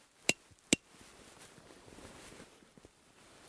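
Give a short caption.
Small hatchet chopping into a log on a chopping block: sharp strikes with a slight ring. A short run of five comes first.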